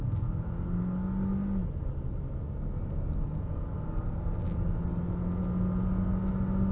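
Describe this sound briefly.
Renault Captur TCe 155's 1.3-litre turbocharged four-cylinder petrol engine under full-throttle acceleration from standstill, heard from inside the cabin.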